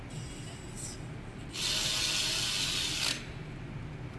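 A power tool runs as a loud hissing burst for about a second and a half. A fainter, shorter hiss comes just before it, over a steady low background hum.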